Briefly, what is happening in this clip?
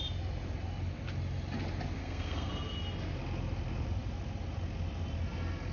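Road traffic.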